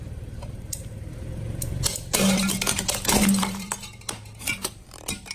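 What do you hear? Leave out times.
A car tyre rolling over and crushing a series of objects: long stretches of crunching and crackling, broken by sharp snaps and clinks.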